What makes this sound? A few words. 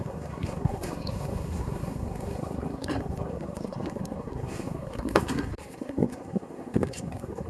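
water lapping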